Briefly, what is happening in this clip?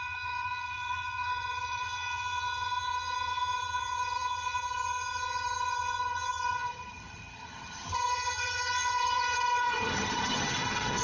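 Train horn sounding one long blast.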